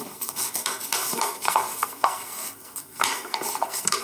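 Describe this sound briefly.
A sheet of 80 g/m² office paper being creased and tucked by hand: irregular crackles and rustles of folding paper.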